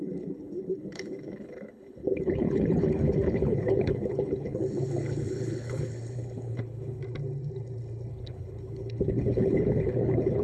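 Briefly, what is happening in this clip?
Underwater sound of a diver breathing through a regulator.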